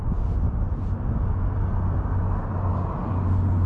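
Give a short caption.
Steady low rumble of city road traffic mixed with wind noise, with no single event standing out.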